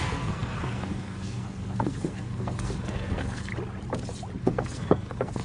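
A 30 hp outboard motor running steadily at idle, with the wash of a splash dying away in the first moment. A few light knocks follow as the pot rope pays out over the boat's side.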